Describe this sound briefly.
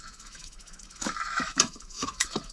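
Cooking in a pot: a metal utensil knocks and clinks against the cookware at irregular moments, among liquid sounds.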